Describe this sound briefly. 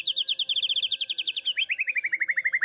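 White-rumped shama (murai batu) singing. It gives long, fast rattling trills (the 'kretekan') that slide down in pitch, and between them come clusters of short, sharp high whistled notes.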